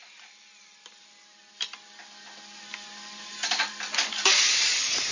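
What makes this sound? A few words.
miter saw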